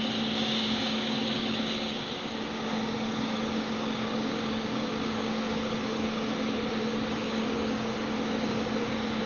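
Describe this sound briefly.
TIG welding on a titanium exhaust tube: a steady hiss and hum from the arc and shielding gas.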